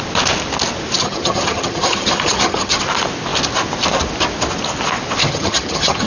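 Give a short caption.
Kittens' paws scrabbling on newspaper.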